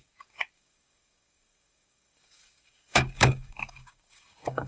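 Picture book being handled close to the microphone: a few light taps and clicks, then two clusters of thumps and rustling, about three and about four and a half seconds in.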